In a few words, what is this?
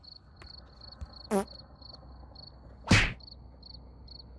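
cricket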